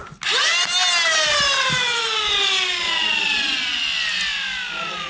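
Motorized foam dart blaster spinning up to a high whine, then winding down slowly, its pitch falling over several seconds. There are one or two sharp clicks near the start.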